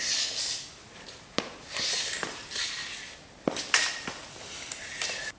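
Handling noises: hissing pulls of a tape measure blade and a rubber threshold strip scraping on a concrete floor, with several sharp clicks in between. The sound cuts off suddenly near the end.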